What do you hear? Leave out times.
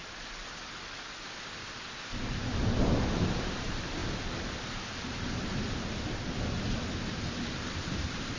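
Steady rain, an even hiss that slowly grows louder.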